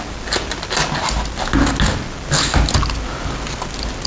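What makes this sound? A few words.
handling noise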